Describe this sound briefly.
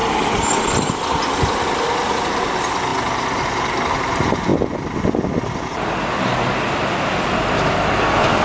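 Double-decker buses' engines running as they pull away along a city street.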